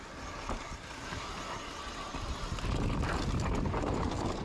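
Downhill mountain bike riding over rock and rough dirt: tyres rumbling and the bike rattling with many small knocks over the bumps. It gets louder about three seconds in.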